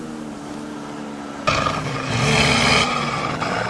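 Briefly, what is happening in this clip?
Snowmobile engine running and revving hard, with several sharp cracks.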